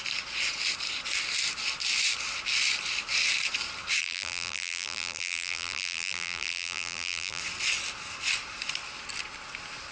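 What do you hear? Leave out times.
Newspaper crackling and rustling as it is handled and pushed down onto the edges of two carbon steel knives clamped in a vise, the blades slicing through the paper.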